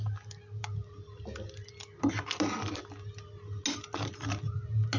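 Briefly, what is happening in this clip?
Metal ladle stirring liquid sambar in an aluminium pot, with scattered clinks and a few longer scrapes of metal on metal, over a steady low hum.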